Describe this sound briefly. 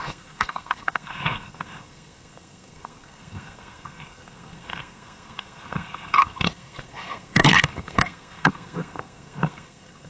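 Irregular clicks, knocks and scrapes of fishing gear and clothing being handled close to the microphone, over a faint steady rush of river water.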